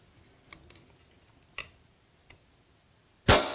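A few faint clicks, then near the end one loud, sharp snap with a brief ring as the EDgun Leshiy air pistol's trigger breaks under the pull of a trigger-pull gauge.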